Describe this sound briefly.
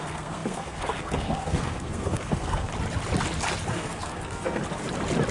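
Wind buffeting an outdoor camcorder microphone over choppy lake water: a steady rushing noise broken by many short, irregular gusts and crackles.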